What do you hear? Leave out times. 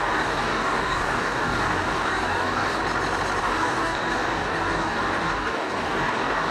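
Scania R500's V8 diesel engine running while it drives the hydraulic loader crane, a steady dense machine sound.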